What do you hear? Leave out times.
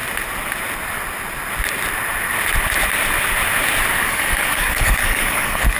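Wind rushing over the microphone of a mountain-bike rider's camera, with tyre rumble on a dirt trail and the bike rattling and clicking over bumps.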